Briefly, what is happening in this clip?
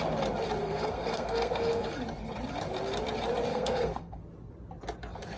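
Brother electric sewing machine stitching.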